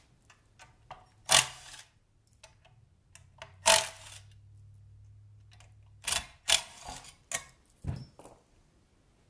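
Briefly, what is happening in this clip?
Cordless impact driver backing out the cover screws of a kayak pedal drive's housing, run in several short bursts of clatter, with smaller clicks from the screws and tool between them.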